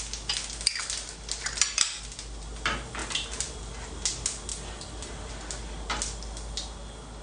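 Mustard seeds popping and spluttering in hot coconut oil, with fennel and cumin seeds frying alongside: irregular sharp crackles, several a second. The popping shows the oil is hot enough for the tempering.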